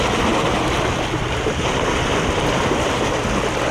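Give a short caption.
Sea surf washing in, in uneven swells, with wind noise on the microphone.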